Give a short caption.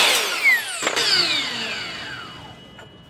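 Kobalt sliding compound miter saw running at full speed as it cuts through a wooden dowel.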